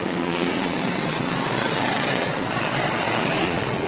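Small motorcycle engines of motorbike-drawn tuk-tuks running, with passing street traffic, making a steady noise.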